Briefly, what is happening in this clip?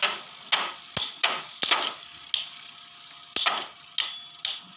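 Two Beyblade spinning tops battling in a plastic stadium.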